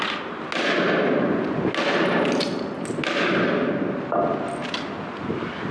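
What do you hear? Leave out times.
Sledgehammer smashing an HP laptop on a concrete step: about ten sharp, irregularly spaced cracking blows. The laptop's plastic and screen break apart between them.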